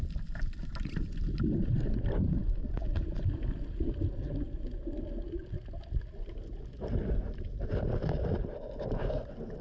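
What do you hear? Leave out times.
Underwater sound through an action camera's microphone while freediving: a steady low rumble of moving water.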